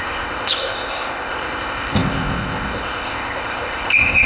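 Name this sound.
birds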